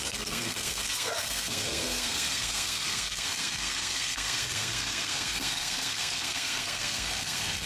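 A freshly dropped madhur vada patty sizzling steadily in hot oil in a frying pan, with a few small pops.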